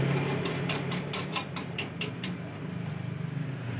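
A quick run of about a dozen light clicks, about five a second, as the key duplicating machine is handled, then stopping; a steady low hum runs underneath.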